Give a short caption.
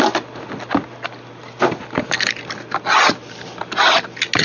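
Hands handling sealed trading card boxes and packs, with a clear plastic wrapper crinkling and cardboard rubbing and scraping in irregular bursts.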